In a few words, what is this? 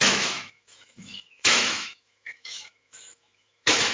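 slipper slap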